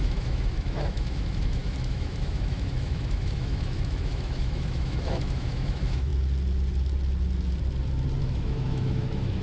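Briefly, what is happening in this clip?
Inside the cab of a Ford Power Stroke diesel pickup at highway speed on a wet road: a steady low rumble of engine and tyres with tyre hiss.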